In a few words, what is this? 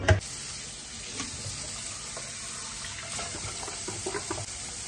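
water tap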